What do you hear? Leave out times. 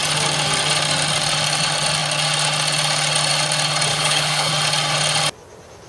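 Small bench lathe running with a steady hum while a cut is taken on a spinning cast aluminium pillow block.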